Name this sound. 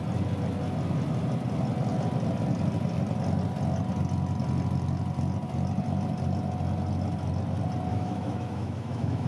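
truck engine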